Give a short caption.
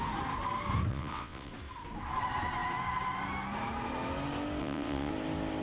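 Drift car's engine held at high revs while its rear tyres squeal and skid as the car slides sideways.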